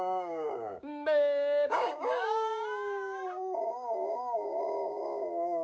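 Dog howling with its muzzle raised, long drawn-out howls whose pitch slides up and down, with a short break about a second in. The dog was trained to howl on cue as its way of 'singing'.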